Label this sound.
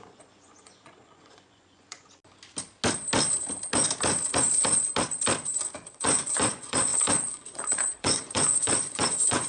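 hammer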